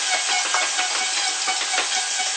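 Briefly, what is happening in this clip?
Maktec MT362 electric plunge router running steadily at high speed, a high whine over a rushing hiss, as its bit cuts into a wooden board.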